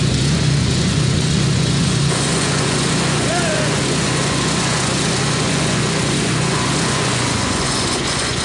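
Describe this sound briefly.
Tecumseh 5.5 hp single-cylinder snowblower engine running steadily just after a hard start.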